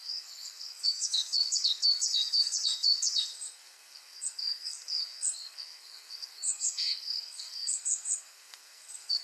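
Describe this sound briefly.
Birdsong: high chirps and rapid runs of quick notes.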